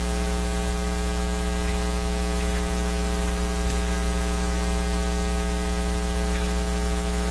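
Steady electrical mains hum with a faint hiss underneath, unchanging throughout, with a few faint light ticks scattered through it.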